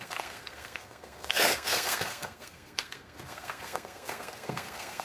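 A white padded envelope being handled and torn open by hand: paper crinkling and rustling with small crackles, and a louder burst of rustling about one and a half seconds in.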